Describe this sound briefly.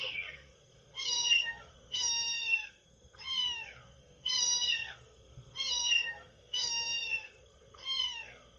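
A cat meowing over and over.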